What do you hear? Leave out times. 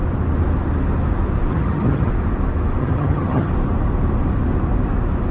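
Steady engine and tyre rumble inside the cabin of a car driving along at a constant moderate speed.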